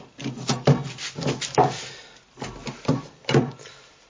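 Ratchet wrench with a 17 mm socket loosening a threaded fitting on an Iwata LPH 400 spray gun body, so the leaking air valve can be reached. It gives irregular sharp clicks and metal knocks, about one a second, with handling rubs between them.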